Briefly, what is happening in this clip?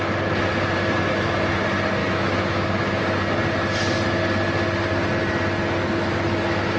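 Concrete mixer truck's diesel engine running steadily as the drum turns and discharges concrete down the chute.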